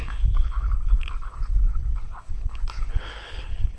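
Steady low background rumble with a few faint clicks, and a soft breath-like hiss about three seconds in.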